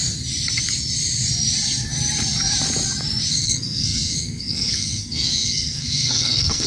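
Small animal calls: short, high-pitched chirps repeating steadily about twice a second, over a low rumble.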